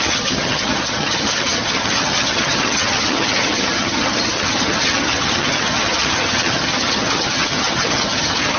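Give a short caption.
Hail mixed with rain hitting hard ground: a dense, steady patter of many small impacts.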